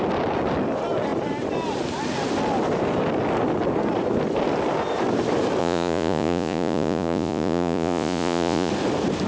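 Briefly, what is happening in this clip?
Steady wind noise on the microphone over small waves washing in at the water's edge, with the engines of jet skis towing inflatable rides offshore.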